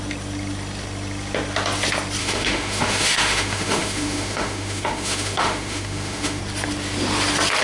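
Hands kneading roscón dough on a granite countertop: soft pats, slaps and rubbing. A flour bag rustles as flour is shaken over the dough, loudest about two and a half seconds in and again near the end.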